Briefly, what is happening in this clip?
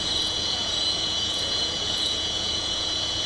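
A steady, shrill chorus of night insects that holds unbroken throughout, with a faint low steady hum beneath it.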